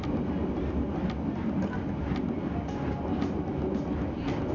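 Passenger train running at speed, heard from inside a coach: a steady rumble of wheels on rail with sharp wheel clicks at uneven intervals.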